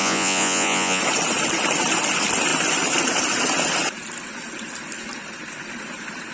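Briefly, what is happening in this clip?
Running water.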